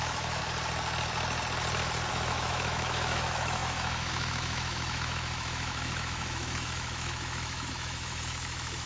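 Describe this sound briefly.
Tractor engine idling at a steady low chug.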